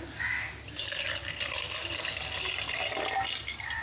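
Milk poured from a glass into a plastic blender jar onto chopped dates, splashing steadily for about three seconds from about a second in.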